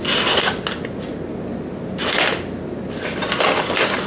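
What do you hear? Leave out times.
Silver toy robot dog walking on a tile floor: its motors whir and its plastic feet clack in a quick, regular rhythm.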